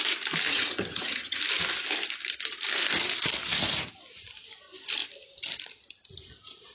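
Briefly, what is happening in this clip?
Plastic courier mailer bag being torn open and crumpled by hand.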